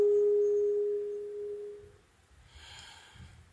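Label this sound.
shakuhachi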